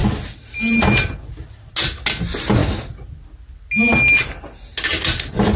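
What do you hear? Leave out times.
A torque wrench ratcheting and clicking in short separate bursts, one bolt after another, as the bolts of an ADA girdled cylinder head are tightened on a first pass to 20 foot-pounds.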